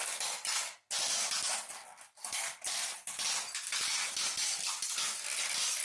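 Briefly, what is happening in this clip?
Plastic toy engine being crushed under wedge sandals on a tile floor: near-continuous cracking, crunching and snapping of plastic, with shards clattering against the tile, broken by a few short pauses.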